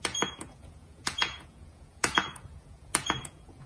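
Button presses on a handheld dental X-ray unit's membrane keypad: about six short clicks, each sounding with a brief high beep, while settings are stepped through.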